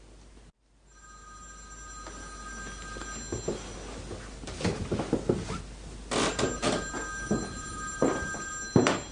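A telephone ringing twice, each ring lasting about two seconds with a pause of about two seconds between them, over rustling, knocks and footsteps as a man gets up from an armchair and walks across a wooden floor.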